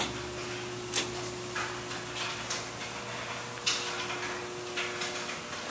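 Irregular light clicks and taps, about eight of them and unevenly spaced, over a steady low electrical hum.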